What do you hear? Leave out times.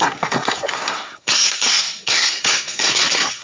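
A .22LR rifle firing a rapid string of shots.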